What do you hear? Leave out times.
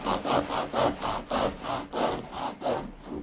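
Knife sawing back and forth through a crusty sourdough loaf: a few separate rasping strokes.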